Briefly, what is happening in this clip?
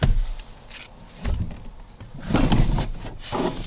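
A man straining and grunting as he hauls a heavy 8D-size AGM battery out of its box by its strap handles, with sharp knocks of the battery against the metal tray and box.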